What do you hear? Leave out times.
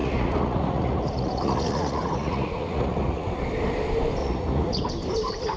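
Go-kart running flat out around an indoor track, recorded on board: a steady motor drone that drifts slightly in pitch over heavy rushing and rumbling noise, with short tyre squeals now and then in the corners.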